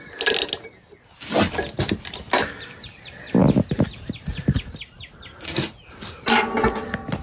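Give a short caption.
Socket ratchet clicking and metal tool clatter while spark plugs are worked loose and pulled from a lawn mower engine.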